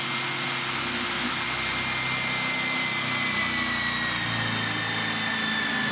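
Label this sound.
drill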